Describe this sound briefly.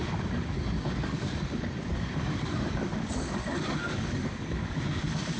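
A string of empty railroad tank cars rolling past close by: a steady loud rumble and clatter of steel wheels on rail, with brief high wheel squeals now and then.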